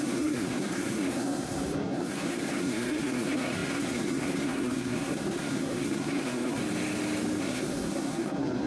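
Airbrush hissing as it sprays primer, the hiss cutting out briefly twice as the trigger is let off, over the steady hum of a hobby spray booth's extractor fan.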